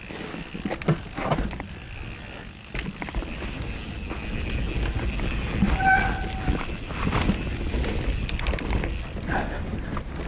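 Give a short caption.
Commencal mountain bike descending a dirt forest trail: tyres rumbling over the ground, the bike rattling and clattering over roots and bumps, with wind on the helmet camera.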